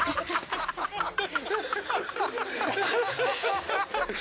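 Canned laughter: several people laughing and chuckling together in quick, overlapping bursts, added as a gag after a punchline.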